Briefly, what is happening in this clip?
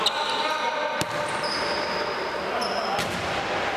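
Futsal players shouting and calling to each other, echoing in a large gym hall, with the ball's kicks and bounces thudding on the wooden floor.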